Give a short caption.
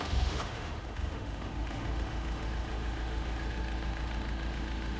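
Force Traveller van's diesel engine being cold-started on starting fluid after standing for a long time: a few clicks and short bursts.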